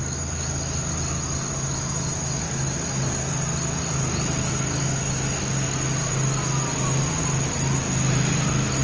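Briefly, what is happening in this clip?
A steady high-pitched insect trill.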